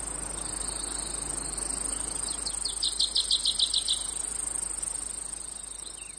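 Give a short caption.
Insect chorus: a steady high-pitched trill like crickets.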